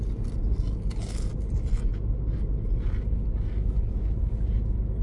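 Steady road and engine rumble inside a moving car's cabin, with a brief scraping rustle about half a second in.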